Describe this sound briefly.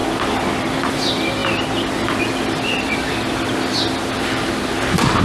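A tennis ball bounced on a hard court with a few sharp knocks early on, while birds chirp.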